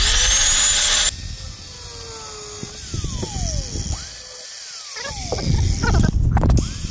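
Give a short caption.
Angle grinder with a cut-off disc cutting the protruding tips off steel seat-mount bolts, run in several short bursts; each burst spins up quickly and its pitch sinks as the disc bites into the steel.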